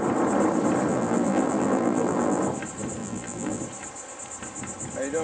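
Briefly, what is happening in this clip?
Insects in the forest keep up a steady, high, pulsing buzz.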